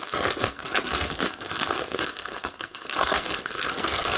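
Clear plastic bag crinkling and rustling in irregular crackles as hands handle a bundle of small bagged diamond-painting drills.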